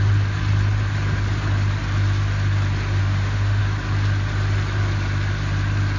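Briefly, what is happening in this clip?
A boat's engine hums steadily under way, with water rushing in the wake and wind on the microphone.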